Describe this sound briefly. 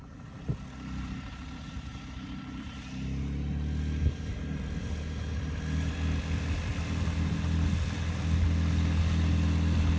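Just Aircraft Highlander's engine and propeller.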